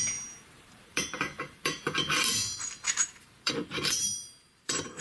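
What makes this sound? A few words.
metal tool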